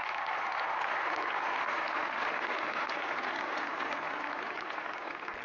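Audience applause that starts suddenly as the dance ends, a dense patter of many hands clapping that eases off a little toward the end.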